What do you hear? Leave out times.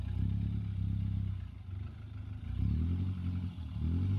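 A Troller 4x4's engine revving up and down under load as the truck crawls over deep ruts, its pitch rising and falling with each push of throttle.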